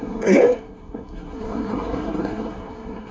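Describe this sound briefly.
Young men laughing hard.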